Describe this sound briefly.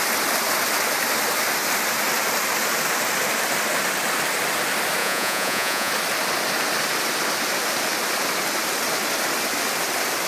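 Mountain creek rushing over rock slabs and small cascades into pools: a steady watery rush.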